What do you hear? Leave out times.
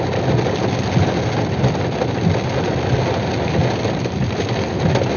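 Heavy rain drumming steadily on a car's body, heard from inside the cabin, over the car's own running noise.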